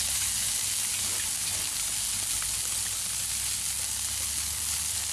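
Oiled whole crucian carp and bream sizzling steadily on a hot grill grate over charcoal, with a few faint crackles.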